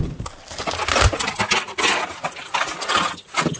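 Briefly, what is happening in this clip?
Handling of a plastic toy 4x4 and its packaging.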